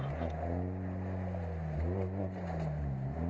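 Lada Niva's four-cylinder petrol engine revving up and down under load while working through deep mud, its note rising and dipping a couple of times.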